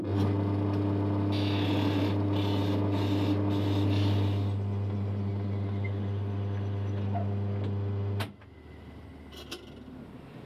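Lathe motor starts and runs with a steady hum while a drill bit in the tailstock bores into the spinning wooden blank. The cutting noise comes in several short bursts over about three seconds as the bit is fed in and backed out. The motor cuts off suddenly near the end.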